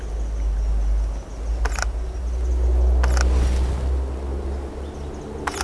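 Camera shutter firing: a few short clicks, about two seconds in, again at about three and a half seconds and just before the end. A steady low rumble runs underneath.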